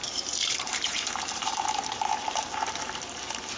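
Hot water poured in a thin, steady stream from a kettle into a glass teapot over loose white tea leaves, starting about half a second in.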